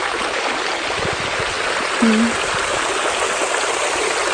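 Garden fountain splashing steadily into its pool, with a brief murmur from a voice about two seconds in.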